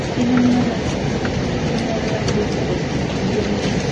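Steady low rumbling background noise with no speech.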